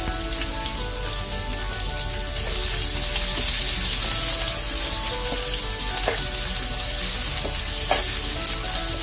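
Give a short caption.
Sliced onions and curry leaves sizzling in hot oil in a nonstick frying pan as they are stirred with a spatula. A few sharp knocks of the spatula on the pan.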